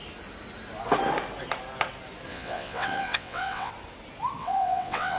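Insects trill steadily and high, with a short pulse repeating over the trill. Irregular sharp knocks from work on the timber formwork come through, about half a dozen, the last few close together near the end. A couple of brief pitched calls sound around the middle.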